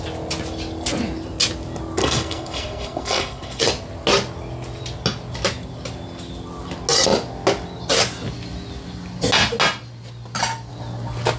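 Several cats eating cooked rice together from a plastic plate: irregular clicks and knocks of chewing and of mouths striking the plate, with two louder clicks a little past the middle and near the end.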